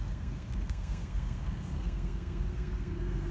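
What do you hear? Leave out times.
Car driving slowly, heard from inside the cabin.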